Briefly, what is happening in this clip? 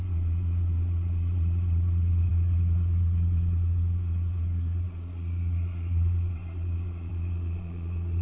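Low engine rumble of a car being driven slowly along the steel lower deck of a car-carrier trailer.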